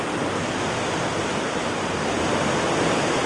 Chem. de la Digue du Smetz, Arques, France - Arques - Écluses des Fontinettes
Arques (Pas-de-Calais)
Écluses des Fontinettes
Le sas est vidé avant le passage d'une péniche.